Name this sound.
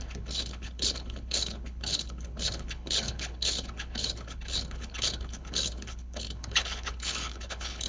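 ratchet wrench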